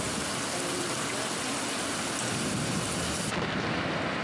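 Steady heavy rain, an even hiss. About three and a half seconds in there is a knock, and the rain sounds muffled for a second or so after it.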